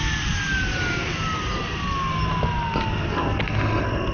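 Electric motor and rotor of a YXZNRC F09 Black Hawk RC helicopter spinning down on the ground, a whine falling steadily in pitch as the rotor slows. A single sharp click about three and a half seconds in.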